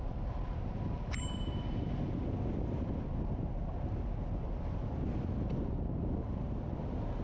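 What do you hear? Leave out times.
Wind buffeting the microphone over the steady low rumble of a bicycle rolling on a gravel path.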